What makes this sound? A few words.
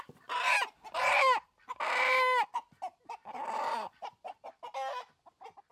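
chicken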